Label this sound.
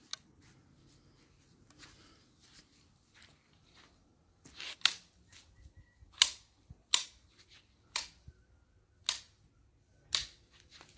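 pruning shears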